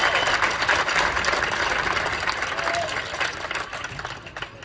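Audience applause: many hands clapping, dying away steadily and almost gone by about four and a half seconds in.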